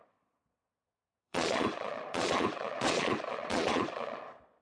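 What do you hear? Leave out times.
Daniel Defense MK18 pistol, a 10.3-inch-barrel AR firing 62-grain 5.56 rounds in a fast semi-automatic string.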